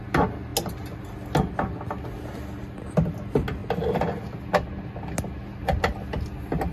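Small screwdriver clicking and scraping against screws and metal parts inside an inverter cabinet: about a dozen sharp, irregular ticks, over a faint steady hum.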